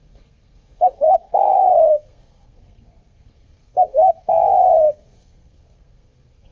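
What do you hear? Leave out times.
Spotted dove cooing.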